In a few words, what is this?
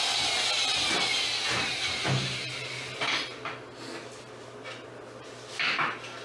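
angle grinder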